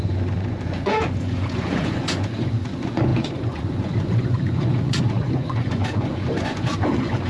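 Mercury outboard motor running at low revs, a steady low hum, with wind on the microphone and water slapping the hull. A few short sharp knocks come through, the first about a second in.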